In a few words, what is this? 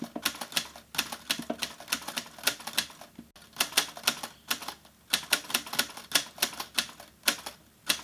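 clicking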